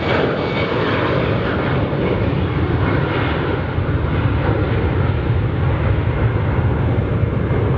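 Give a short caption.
Airbus A320-214's two CFM56-5B turbofans at takeoff thrust during the takeoff roll, lift-off and climb-out.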